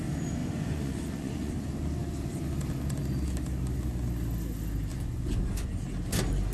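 Interior noise of a car driven slowly down a street: a steady low engine hum and tyre rumble heard from inside the cabin. A couple of sharp knocks come near the end.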